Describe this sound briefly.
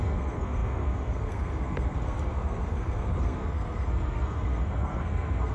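Outdoor ambience: a steady low rumble.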